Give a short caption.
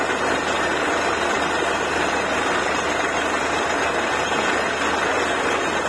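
Borewell drilling rig running, a loud, steady mechanical noise that holds level without change.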